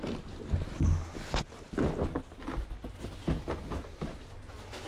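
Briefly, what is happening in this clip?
Handling noise: a cardboard box rustling and scraping as it is lifted and shifted close to the microphone, with clothing brushing against it. Irregular sharp knocks and taps run throughout.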